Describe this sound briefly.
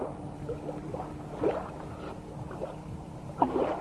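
Irregular small splashes and lapping water at the shoreline as a small fish on light spinning tackle is played and drawn in to the beach, over a faint steady low hum.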